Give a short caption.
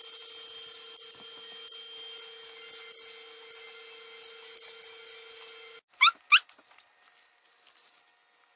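A husky digs and noses at a blanket, with a quick run of high squeaks over a steady hum. After a cut.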